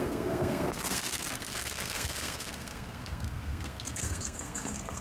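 Plastic bag crinkling and rustling as a metal bowl scoops powdery cherry-wood ash for glaze out of it. The rustle starts about a second in and grows fainter after a couple of seconds.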